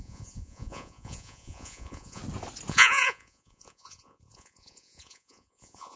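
Belgian Malinois at play: low rumbling and scuffling for about three seconds, then one short, high, wavering whine or yelp, after which only faint clicks remain.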